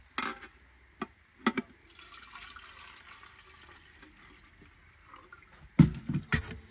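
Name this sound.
pouring water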